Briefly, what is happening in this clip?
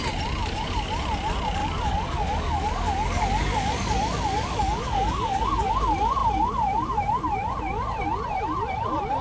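Police vehicle sirens wailing in a fast warble, pitch swinging rapidly up and down.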